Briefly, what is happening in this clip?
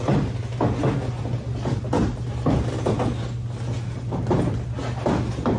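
Boxing gloves landing during sparring: irregular sharp thuds of punches striking gloves and bodies, some in quick pairs, over a steady low hum.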